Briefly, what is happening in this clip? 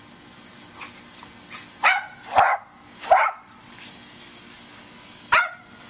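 Rat terriers barking up at a squirrel in a tree: about a dozen sharp barks in three bouts of three to five.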